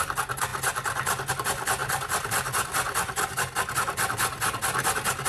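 A carrot being shredded on the coarse side of a stainless-steel box grater: a quick, even run of rasping strokes as the carrot is pushed back and forth over the metal cutting holes.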